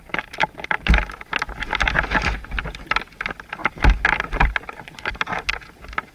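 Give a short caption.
Muffled underwater sound picked up through a GoPro's waterproof housing on a chum pot: irregular clicks and knocks.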